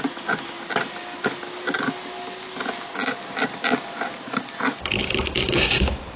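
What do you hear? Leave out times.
Hand carving gouge cutting a hollow into a small block of wood: a run of short, irregular scraping cuts.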